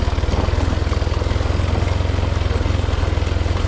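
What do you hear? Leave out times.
Motorcycle engine running steadily with an even, low-pitched exhaust beat.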